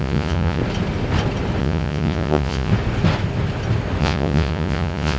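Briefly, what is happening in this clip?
Airbus A320 landing rollout heard from the cockpit: a steady low rumble of the wheels on the runway and the engines in reverse thrust while the aircraft brakes.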